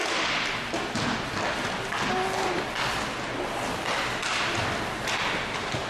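Hockey play on the rink: repeated scraping bursts from skates, with sharp clacks and thuds from sticks and puck, the loudest a few knocks around a second in and near the end.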